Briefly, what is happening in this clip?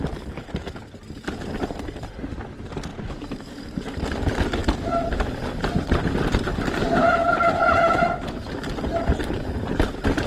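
Mountain bike descending a dirt singletrack: tyres rolling and skidding over packed dirt and roots, with the bike rattling over bumps.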